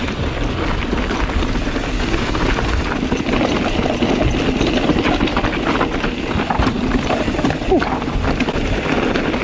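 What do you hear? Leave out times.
Kona Process 134 full-suspension mountain bike ridden along a dirt trail: tyres rolling over dirt and stones, with chain and frame rattling and frequent sharp clicks over bumps. Wind rumbles on the microphone underneath.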